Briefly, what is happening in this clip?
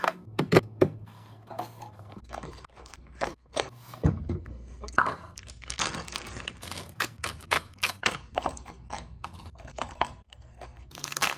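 Plastic food wrappers crinkling and rustling as wrapped string cheese sticks and packs are handled, with many sharp taps and clicks as items are set into a clear plastic bin.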